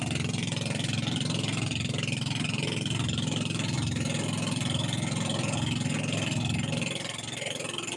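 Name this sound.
boat engine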